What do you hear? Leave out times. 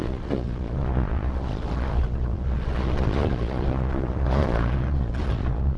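Wind buffeting the microphone at skiing speed, with the hiss and scrape of skis on packed snow rising and falling through the turns.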